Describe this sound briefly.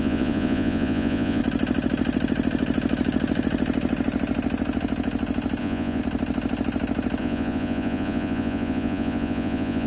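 Walking tractor's single-cylinder diesel engine running steadily, with fast, even firing pulses, powering the water pump used for drilling the well.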